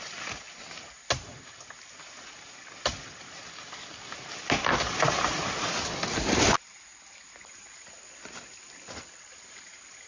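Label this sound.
knocks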